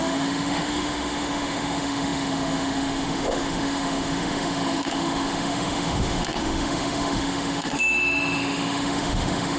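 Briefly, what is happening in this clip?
Diesel engine of a JCB backhoe loader running steadily as it digs and loads sand.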